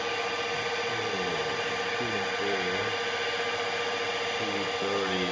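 Small benchtop milling machine running with a steady motor whine while its head is fed down by hand on the fine feed to set the cutting depth. Faint mechanical clicking comes from the feed mechanism.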